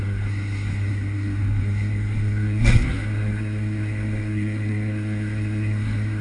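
Towboat's outboard engine droning steadily below the parasail. About two and a half seconds in there is a brief falling squeak.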